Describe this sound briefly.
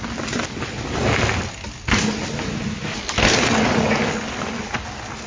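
Mountain bike tyres rolling and skidding over a dry, leaf-covered dirt trail as riders pass, in two rushing swells.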